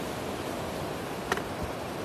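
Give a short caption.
Ocean surf breaking and washing in, a steady rushing wash with a few brief sharp clicks.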